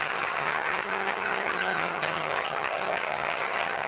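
A small studio audience applauding, with steady clapping throughout.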